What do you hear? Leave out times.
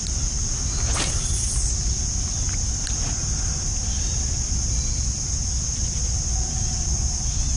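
Steady high-pitched chorus of crickets or other insects over a low rumble.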